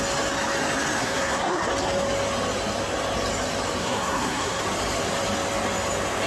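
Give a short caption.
Canister vacuum cleaner running, a steady rush of suction with a constant motor whine as the floor nozzle is pushed back and forth.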